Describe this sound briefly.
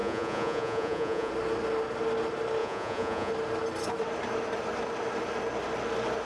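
Metal lathe running under power with a steady whine while the cutting tool takes a turning pass along the outside diameter of a steel bar.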